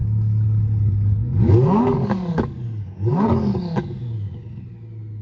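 Car engine idling, then blipped twice about a second and a half apart, the revs rising and falling each time, with a few sharp cracks from the exhaust as the revs drop.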